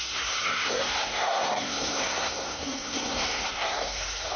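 Water jetting from a hose spray nozzle onto a muddy plastic toy excavator: a steady hiss of spray.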